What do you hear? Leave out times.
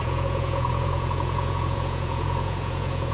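JCB backhoe loader's diesel engine running steadily under load while its backhoe works, with a steady higher whine over the low engine sound.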